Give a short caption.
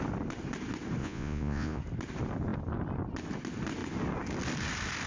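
Fireworks going off: a quick run of sharp bangs and crackles from aerial shells bursting.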